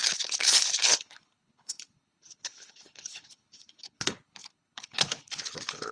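Foil wrapper of a Cardfight!! Vanguard booster pack crinkling and tearing as it is opened by hand. A loud burst of crinkling in the first second is followed by scattered small crinkles and clicks, and more crinkling begins about five seconds in.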